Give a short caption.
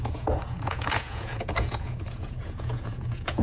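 A cardboard trading-card booster box being opened by hand: irregular rustling and scraping of cardboard and wrapping, broken by several sharp clicks and snaps.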